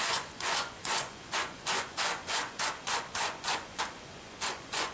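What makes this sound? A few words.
spinning wheel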